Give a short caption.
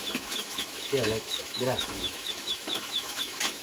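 Dry wooden firewood sticks clattering and knocking against each other and the plank deck as they are picked up and stacked, in scattered knocks throughout. A rapid high chirping runs in the background at times.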